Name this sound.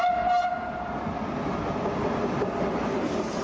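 train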